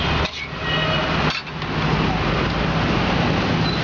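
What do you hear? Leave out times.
Busy street traffic noise: vehicle engines running with a steady low hum and a general din of the road.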